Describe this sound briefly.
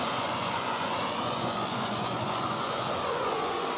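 Propane wand torch burning with a loud, steady rushing hiss as the flame is played over cladding boards.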